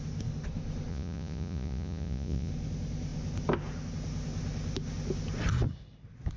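A steady machine hum, with a few light knocks and clicks from wooden pieces being handled. The hum dips briefly near the end, and a flurry of clicks follows.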